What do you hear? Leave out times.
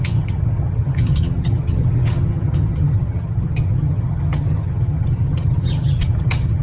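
A steady low hum with scattered faint metallic clicks and clinks.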